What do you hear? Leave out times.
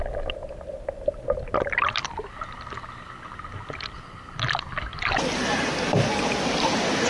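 Kayak paddle strokes splashing and sloshing water, a handful of scattered strokes.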